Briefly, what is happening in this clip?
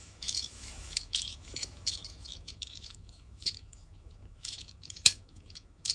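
Small plastic transforming ambulance toy being handled and folded, its hinged parts clicking, snapping and scraping in quick irregular bursts.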